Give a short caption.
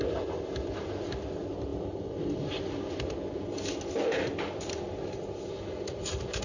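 Typing on a MacBook laptop keyboard: light, irregular key clicks over a faint steady hum.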